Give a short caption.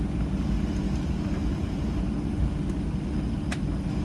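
Steady low rumble inside the cabin of a Boeing 737-700 taxiing on the ground, its CFM56-7B turbofan engines at idle, with a faint high whine above the rumble.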